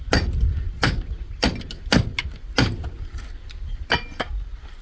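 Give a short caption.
Hand hammer striking masonry.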